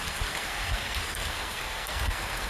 Goldspink Ln, Newcastle upon Tyne, UK - Abandoned playground near goldspink lane
Walking Festival of Sound
13 October 2019
Abandoned playground, underneath play equipment, rain hitting metal.
North East England, England, United Kingdom